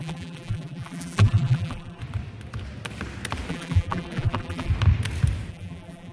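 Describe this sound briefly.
Skipping rope slapping a hard sports-hall floor and feet and hands landing during a freestyle rope-skipping routine: irregular runs of quick slaps and thuds.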